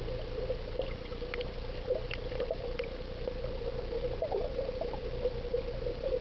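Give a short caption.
Underwater ambience heard through a camera's waterproof housing.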